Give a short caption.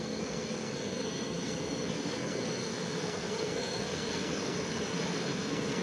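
Passenger train hauled by an EP09 electric locomotive rolling past close by while braking into the station.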